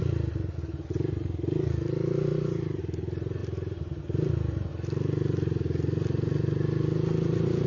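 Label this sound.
motorcycle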